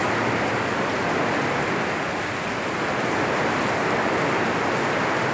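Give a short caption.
Heavy rain pouring down steadily, with gentle swells in intensity.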